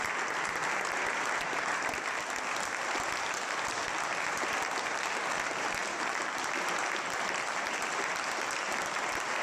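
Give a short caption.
Applause from a large seated assembly of parliament members.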